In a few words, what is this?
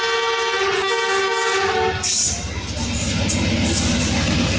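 train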